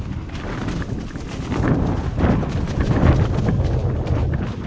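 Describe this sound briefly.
Canyon Torque CF 9.0 mountain bike riding fast down a dirt and leaf-strewn trail, heard from an action camera on the bike or rider. Wind rumbles steadily on the microphone, and the tyres and bike clatter with many small knocks over roots and rocks.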